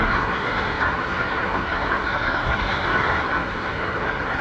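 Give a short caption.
Water rushing and splashing along the nose of a Fanatic Ultra Cat windsurfing longboard as it sails through light chop.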